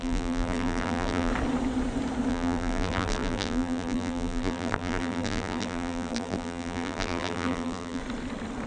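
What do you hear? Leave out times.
Short-travel mountain bike ridden down a dirt trail: tyre and trail noise with scattered rattles and knocks from the bike, and wind on the microphone. A steady hum runs through most of it.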